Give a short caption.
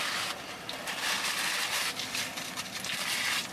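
Fast-food packaging being handled close by: a rustling, crackling haze with many small sharp crackles, alongside eating noises.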